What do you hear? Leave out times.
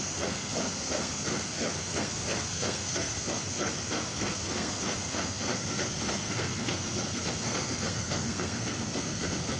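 Two steam locomotives, an LNER B1 4-6-0 and an LMS Black Five 4-6-0, double-heading a passenger train as it draws away: rapid exhaust chuffs over a steady hiss of steam.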